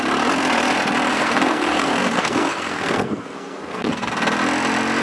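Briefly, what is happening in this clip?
Enduro dirt bike engine ridden over rough rocky trail, its revs rising and falling constantly as the throttle is worked, with rattling and wind noise close to the rider.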